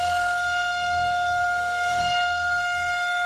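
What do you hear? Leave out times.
Federal Signal 2001 DC rotating outdoor warning siren sounding a steady, loud single-pitch tone, the alert (steady) signal, with no rise or fall in pitch. The level swells and dips slightly as the horn turns on its pole.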